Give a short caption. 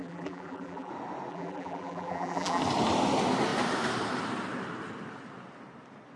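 A vehicle passes on a wet street.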